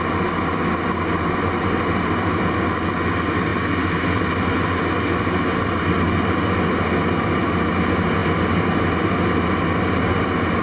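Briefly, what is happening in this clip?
Jet Provost Mk5's Viper turbojet running steadily, heard loud from inside the cockpit.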